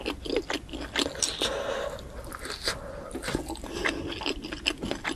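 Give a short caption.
Close-miked chewing of enoki mushrooms in spicy sauce: a dense run of wet, crunchy mouth clicks.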